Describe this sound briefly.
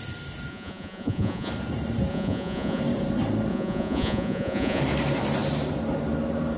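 Hakone Tozan Railway electric train at the platform: a few knocks.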